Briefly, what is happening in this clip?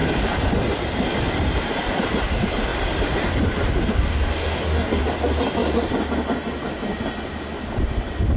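Diesel-hauled long-distance passenger train running through at speed: the locomotive comes up.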